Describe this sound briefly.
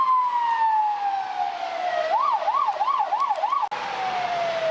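Emergency vehicle sirens sounding. First comes a stepped multi-tone pattern.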